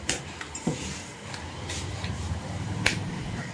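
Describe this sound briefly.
Cleaver chopping mutton on a wooden butcher's block: about five sharp knocks at uneven intervals.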